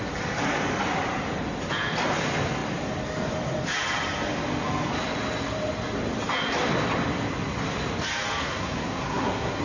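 Welded steel pipe production line running with a steady mechanical din, broken every two seconds or so by a sharp metallic clank of steel pipes on the conveyor and runout table.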